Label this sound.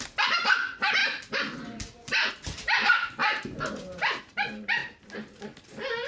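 puppy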